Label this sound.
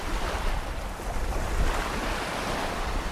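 waves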